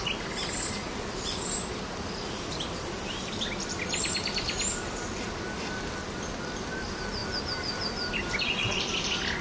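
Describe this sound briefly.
Honeybees humming over an open hive, with birds chirping and trilling throughout.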